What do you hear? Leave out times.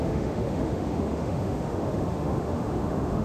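Pacific surf breaking and washing up a sandy beach.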